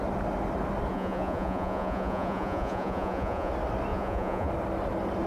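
Boeing 787's Rolls-Royce Trent 1000 turbofans running at low taxi power as the airliner turns on the runway: a steady jet hum with a few low, constant tones.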